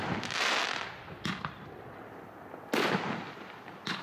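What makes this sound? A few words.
fireworks cake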